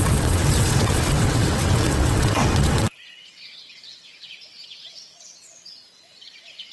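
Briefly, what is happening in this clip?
Kitchen cooking sounds. First a steady hiss like food frying.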